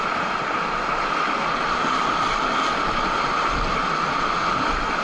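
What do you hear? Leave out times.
Steady rush of a fast river current washing against a rocky shoreline.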